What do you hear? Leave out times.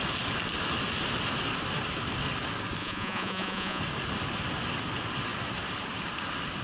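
Continuous rushing noise of skiing downhill: wind rushing over a body-worn camera's microphone together with skis hissing and scraping on groomed snow.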